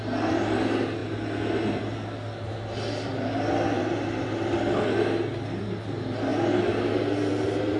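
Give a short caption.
Radio-controlled scale hydraulic excavator (Volvo model) running its hydraulics.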